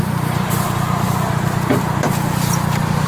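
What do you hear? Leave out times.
Opel Corsa D OPC's 1.6-litre turbo four-cylinder running steadily, heard from inside the cabin.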